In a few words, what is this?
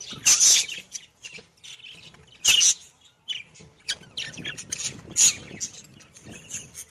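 budgie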